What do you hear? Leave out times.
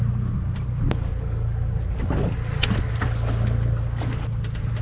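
Fishing boat's engine running steadily with a low hum, with scattered light clicks and rustles from a gill net being handled on deck.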